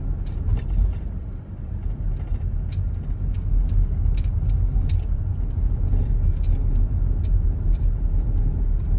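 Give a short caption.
Steady low rumble of a moving car heard from inside the cabin: engine and tyre noise on a paved road, with scattered light clicks.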